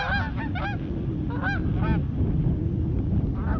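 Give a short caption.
A large flock of geese flying overhead, many birds honking over one another in a constant chorus of short calls.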